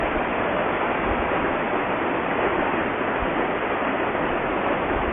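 River water rushing steadily past a rocky bank, an even, unbroken rush.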